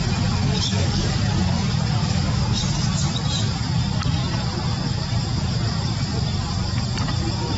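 Steady low outdoor rumble, with a few faint, short high chirps or ticks scattered through it.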